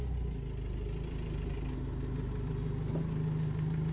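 Yamaha 200 four-stroke outboard motor idling steadily just after starting, its note shifting slightly about three seconds in. It has fresh oil and new spark plugs and is running smoothly.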